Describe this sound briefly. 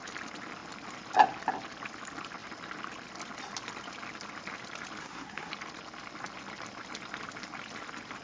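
Spicy Korean chicken stew (dakbokkeumtang) bubbling at a steady boil in a stainless steel pan. A few short sharp clicks come through.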